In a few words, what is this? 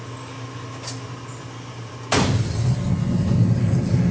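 oil burner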